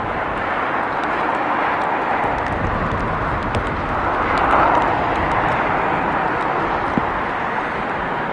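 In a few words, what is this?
jet engine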